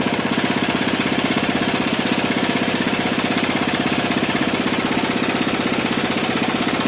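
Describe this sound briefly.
Honda Fusion (MF02) single-cylinder four-stroke scooter engine idling steadily. Blow-by gas is pushing engine oil out of a gap at the top of the engine cover near the engine mount. The shop cannot yet tell whether a cracked crankcase or a lifted engine-cover gasket is the cause.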